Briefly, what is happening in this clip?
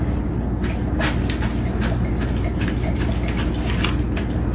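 An Alaskan Malamute eating raw food from a bowl.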